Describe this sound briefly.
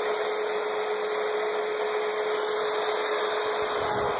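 CNC-driven wood router spinning a 1/4-inch flat-end bit and cutting along the sheet at a 15 IPM feed, with a steady high whine over the hiss of the cut.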